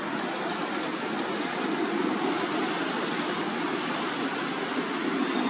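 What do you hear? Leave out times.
A steady rushing background noise, swelling slightly now and then, with faint light crackles of dry leaves and twigs.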